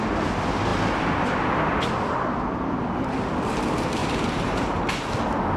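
Yamaha VMAX 1700's V4 engine idling steadily through an SP Tadao slip-on exhaust.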